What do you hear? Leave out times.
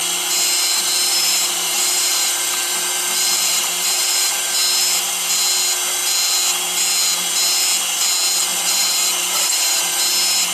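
Taft-Peirce surface grinder running a light finishing pass on steel vise jaws under flood coolant: a steady machine hum with several held tones, rising and falling in a regular repeating cycle as the table travels back and forth under the wheel.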